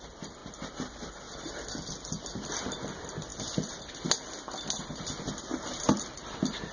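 Dog at play with a stuffed toy held in a person's hand: short scuffles and light knocks from paws and the toy, with small dog noises now and then. A sharp click stands out about halfway through.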